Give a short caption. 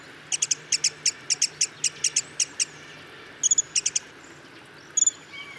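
Black-headed sibia calling.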